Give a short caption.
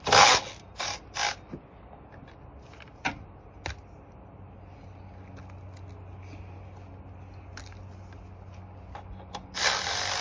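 Cordless ratchet loosening fasteners during a mini bike teardown.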